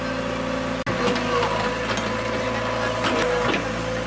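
Mini excavator's engine running steadily, with sharp knocks and clanks from the digging bucket and arm after a momentary break about a second in.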